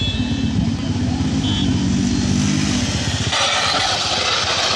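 Motorcycle engine running, then about two-thirds of the way in a sudden loud scraping hiss as the motorcycle goes down and slides on its side along the asphalt in a staged skid.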